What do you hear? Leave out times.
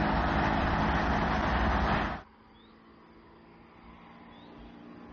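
Audi SQ5's 3.0-litre V6 engine accelerating.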